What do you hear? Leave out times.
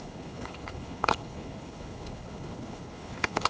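Fixed-blade knife carving and paring a freshly cut green stick: a series of short, sharp, irregular clicks as the blade bites into and shaves the wood, some coming in quick clusters of three or four.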